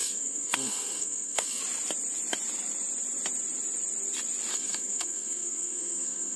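Steady, high-pitched drone of an insect chorus in swamp forest, with a few light clicks scattered through it.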